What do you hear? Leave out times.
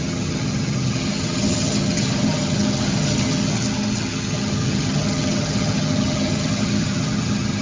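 Stump grinder's engine running steadily with a constant low hum.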